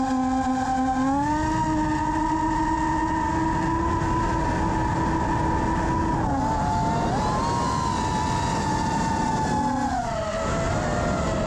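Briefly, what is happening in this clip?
FPV quadcopter's electric motors and propellers whining close to the onboard camera, over a constant rush of air.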